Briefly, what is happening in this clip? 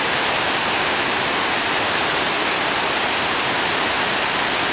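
Steady rushing of river water, an even unbroken hiss.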